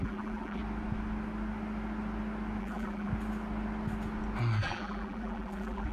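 A short breathy sigh near the end, over a steady low room hum with a few faint clicks.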